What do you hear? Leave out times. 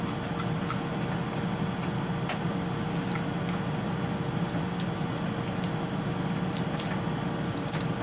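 Small, scattered cracks and clicks of crab shells and legs being broken apart by hand and picked at while eating, over a steady low electrical hum.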